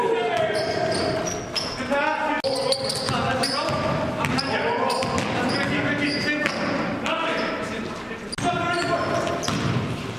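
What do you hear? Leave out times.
Basketball bouncing on a hardwood gym floor during play, under continuous voices echoing in a large hall.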